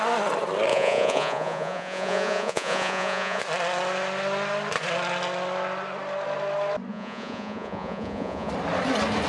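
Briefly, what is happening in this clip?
Ford Fiesta RS WRC rally car's turbocharged 1.6-litre four-cylinder engine revving hard, its pitch climbing and dropping again and again through gear changes as the car passes on tarmac, over several separate passes.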